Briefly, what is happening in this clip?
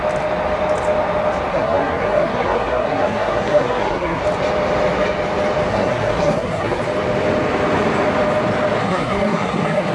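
A train rolling along the rails, its wheels clicking over the rail joints.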